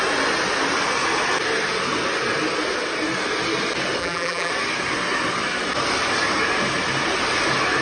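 Handheld hair dryer blowing steadily on hair as it is combed into a style after a haircut.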